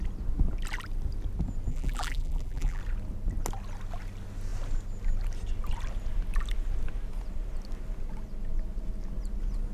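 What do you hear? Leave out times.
Lake water lapping and sloshing in small, irregular splashes.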